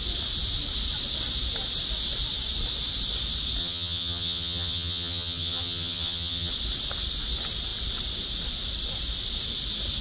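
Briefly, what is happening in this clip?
Steady, high-pitched chorus of insects that never lets up, over a low rumble.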